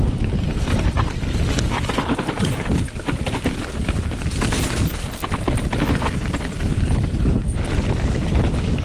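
Specialized Enduro Expert 29 mountain bike running fast down a dirt trail covered in dry leaves: tyres rolling over dirt and leaves and the bike rattling with many small clicks, over a steady rumble of wind buffeting the camera microphone.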